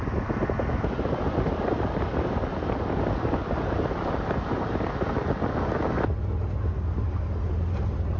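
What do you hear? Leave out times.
Side-by-side utility vehicle driving on rough ground: its engine runs under a dense rattle and wind noise.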